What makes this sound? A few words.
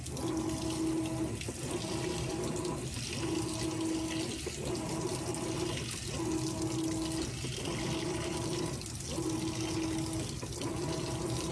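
washing machine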